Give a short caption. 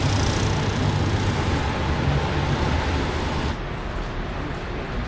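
Small engine of a walk-behind snowblower running steadily with a low drone.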